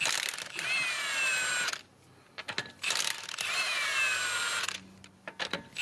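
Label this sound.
impact wrench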